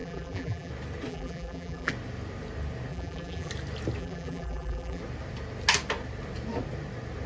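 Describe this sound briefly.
Water simmering with chicken pieces in a frying pan: a steady bubbling hiss.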